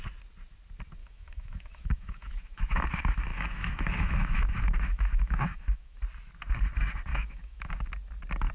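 A mountain bike rolling over dry, gravelly dirt, its tyres crunching and the bike rattling, with wind buffeting the action camera's microphone. The noise swells about two and a half seconds in and again about six and a half seconds in.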